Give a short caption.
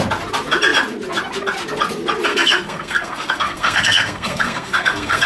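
Red-legged partridges calling.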